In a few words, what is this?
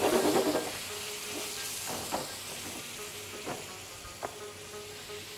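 frying pan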